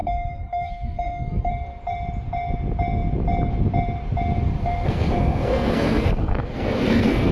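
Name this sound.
passing train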